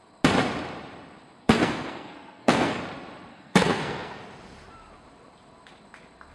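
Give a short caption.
Aerial firework shells bursting overhead.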